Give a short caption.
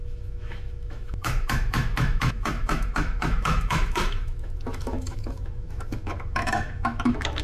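Ratchet wrench working fasteners.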